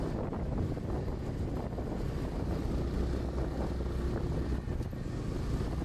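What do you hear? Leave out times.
Steady low rumble of a vehicle driving, with wind buffeting the phone's microphone.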